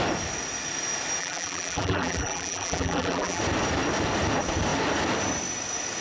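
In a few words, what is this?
jet engine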